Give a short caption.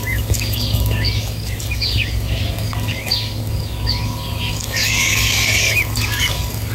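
A flock of ducklings peeping: many short, high cheeps scattered throughout.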